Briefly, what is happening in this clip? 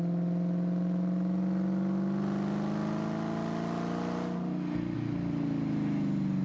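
2012 Dodge Challenger SRT8 392's 6.4-litre HEMI V8 with its exhaust resonators deleted, picked up at the rear bumper while cruising.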